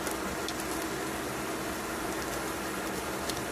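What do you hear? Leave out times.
A grill or oven running with a steady hum, and a salmon fillet on foil crackling as it cooks, with scattered sharp pops from the fat.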